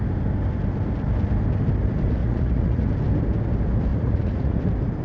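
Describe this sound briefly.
Honda SP125's single-cylinder four-stroke engine running steadily at road speed, with wind rush on the microphone.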